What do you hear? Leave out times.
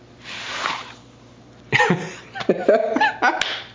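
A man's exasperated wordless reaction: two heavy breaths out.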